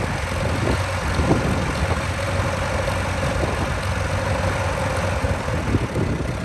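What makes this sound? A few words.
tractor engine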